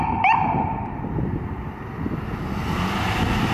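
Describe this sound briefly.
Ambulance siren over traffic noise. First come a few short rising chirps.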